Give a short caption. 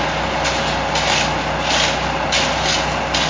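Diesel engines of construction machinery, a tracked skid steer among them, running steadily.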